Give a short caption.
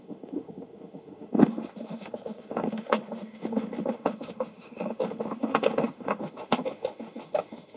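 Fingers rubbing and scraping old emery-paper glue residue off a bare metal grinding disc, rolling it up in irregular bursts of short strokes.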